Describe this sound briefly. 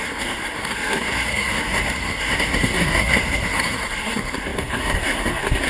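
Wind buffeting the microphone over water rushing and splashing along the hull of a 470 sailing dinghy moving fast through choppy waves; a steady rush with no let-up.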